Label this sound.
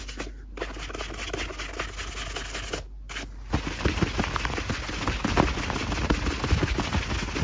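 shoe brush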